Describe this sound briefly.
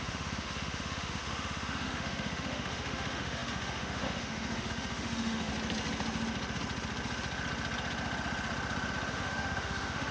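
Small engine of a 7¼-inch gauge miniature locomotive built to look like a BR Class 03 diesel shunter, running steadily as the loco travels along the track, with a constant high whine over the engine note.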